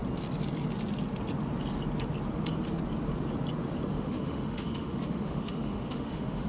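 Crispy Korean fried chicken being bitten and chewed close up, with scattered small crackling crunches, over a steady rumble in a car's cabin.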